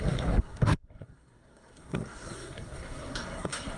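Small sea waves splashing and sloshing against an action camera held at the water's surface. About a second in, the sound suddenly drops away to a quiet, muffled hush as the camera dips under, and the splashing comes back about two seconds in.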